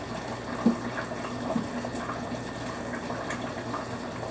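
Wooden stick stirring and working thick asida dough in a stainless steel pot: wet squelching with small knocks of the stick against the pot, one sharper knock about a second in. A steady low hum runs underneath.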